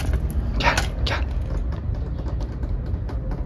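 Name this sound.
kitten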